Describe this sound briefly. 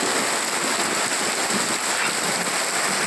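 Heavy rain pouring steadily onto trees and a roof, with water streaming off the eaves.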